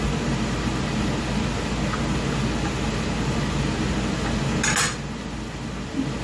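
Chef's knife cutting carrots on a wooden cutting board, with one loud clatter about four and a half seconds in, over a steady background hum.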